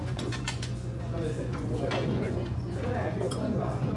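Cutlery clinking against dishes during a meal, with a few sharp clinks scattered through, over background voices.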